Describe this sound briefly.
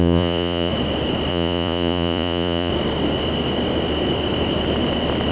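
Crickets chirring steadily, a continuous high-pitched trill over a low hiss.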